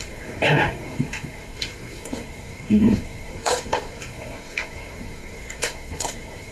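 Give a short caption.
Close-up eating sounds: scattered clicks and taps of a spoon on a plate and hands handling crispy fried chicken skin, with mouth and chewing noises.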